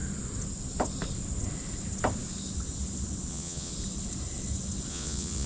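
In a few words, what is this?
fishing reel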